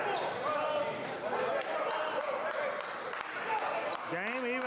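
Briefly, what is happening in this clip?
Gym ambience: a basketball bouncing on the hardwood court amid many overlapping voices of players and spectators, echoing in a large hall, with a few brief high squeaks.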